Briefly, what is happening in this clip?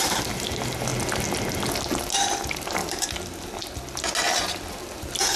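Chicken pieces being turned over with a metal utensil in a pot of sauce cooking on low heat. The sauce sizzles steadily, broken by several short scrapes and splashes as the pieces are lifted and flipped.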